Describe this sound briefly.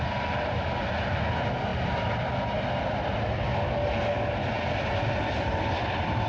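Airbus A321neo's twin Pratt & Whitney PW1100G geared turbofans spooling up for takeoff. Rising whines climb in two steps.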